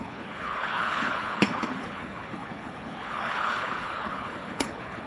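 Badminton rackets striking the shuttlecock: a few sharp cracks, the loudest about one and a half seconds in and about four and a half seconds in. Beneath them, arena crowd noise rises and falls.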